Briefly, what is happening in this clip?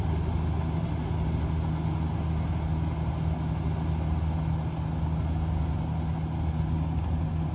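Kubota DC-70G PRO rice combine harvester's diesel engine running steadily under harvesting load, a low hum that grows gradually fainter as the machine moves away.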